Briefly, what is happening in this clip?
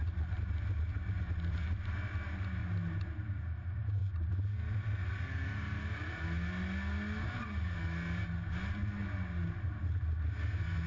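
BMW 318is rally car's 1.8-litre four-cylinder engine heard loud from inside the stripped cabin, driven hard with its revs repeatedly climbing and dropping, over a heavy low rumble.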